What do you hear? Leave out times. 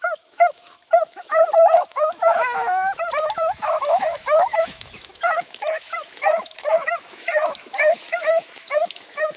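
Pack of rabbit hounds baying as they trail a rabbit on a hot scent.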